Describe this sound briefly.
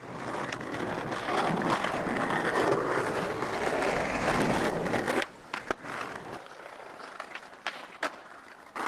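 Skateboard wheels rolling over rough paving and stone ledges, with sharp clacks of the board popping and landing and the scrape of trucks along a ledge.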